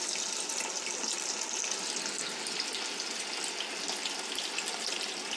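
Batter-coated chicken lollipops deep-frying in hot oil: a steady sizzle with fine crackling throughout.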